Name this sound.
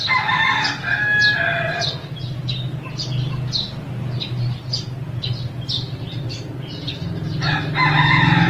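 rooster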